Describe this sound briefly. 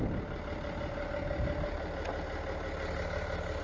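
Fiatagri 100-90 tractor's diesel engine running steadily at idle.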